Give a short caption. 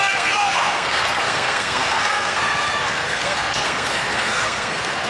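Ballpark crowd noise: a steady din of many voices.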